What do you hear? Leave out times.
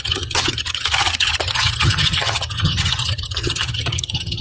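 Rapid, irregular clicking and rattling from a BMX bike being ridden, with a low rumble underneath.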